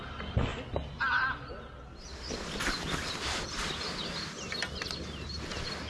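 Small birds chirping, with a run of short, high calls from about two and a half seconds in, over faint outdoor background noise.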